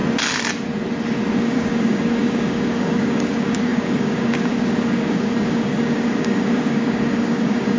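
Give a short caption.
TIG welding on steel: a sharp crackle as the arc strikes.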